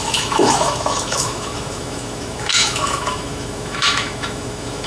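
A cocktail is poured from a cocktail shaker through its built-in strainer into a stemmed glass: a faint trickle of liquid with a few drips.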